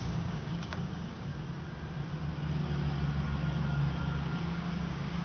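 Steady low mechanical hum, like a fan or motor running, with two light clicks in the first second.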